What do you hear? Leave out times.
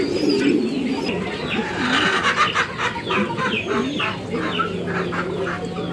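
Farmyard poultry calling: a continuous low chorus of calls.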